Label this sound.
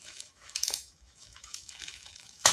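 plastic wrap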